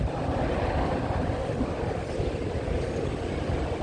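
Low, steady rumble of background noise in a large gymnasium hall, with no voice over the PA system.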